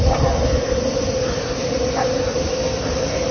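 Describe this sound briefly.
Miniature 15-inch-gauge steam locomotive Whillan Beck standing in steam on a hand-pushed turntable, hissing steadily with a steady mid-pitched tone under the hiss.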